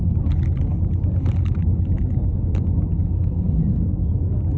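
Tyne and Wear Metro train running along the track, heard from inside the car: a steady low rumble with irregular sharp clicks and knocks.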